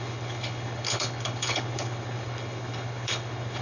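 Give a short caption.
Light, irregular clicks and ticks of a hand transfer tool and latch needles against the metal needle bed of a knitting machine as stitches are moved over by hand, one at a time. A steady low hum runs underneath.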